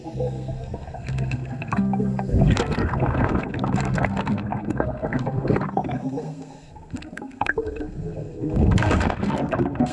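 Underwater bubbling and gurgling around a scuba diver's head-mounted camera, typical of the diver's exhaled air bubbles. A louder rush of bubbles comes about eight and a half seconds in.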